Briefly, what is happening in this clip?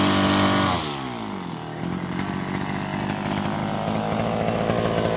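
Mitsubishi TB43 backpack brush cutter's two-stroke engine running at full throttle.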